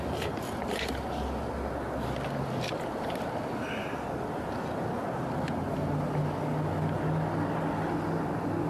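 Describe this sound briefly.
Steady street traffic noise.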